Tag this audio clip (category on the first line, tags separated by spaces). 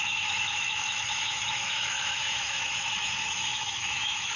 Soundscapes > Nature
swamp Wetland night Frog croak amphibian marsh